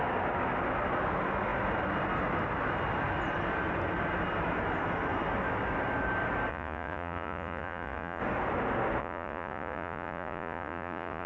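Lockheed Martin F-35B hovering, its F135 jet engine and shaft-driven lift fan running at hover power: a steady, loud jet noise with a faint whine in it.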